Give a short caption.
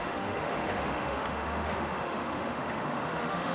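City street ambience: steady road traffic noise that grows gradually louder.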